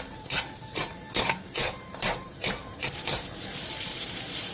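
Two wooden spatulas clacking against the pan about twice a second as shredded fish cake is stir-fried in oil over high heat, with a steady frying sizzle underneath. The clacking stops about three seconds in and the sizzle carries on.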